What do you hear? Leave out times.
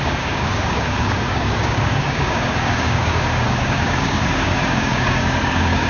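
Steady rain and wet street traffic, with a small car's engine idling close by as it stands at the curb.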